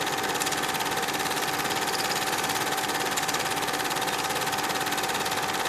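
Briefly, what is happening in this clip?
A home-movie film projector running: a steady mechanical whir with one constant tone through it.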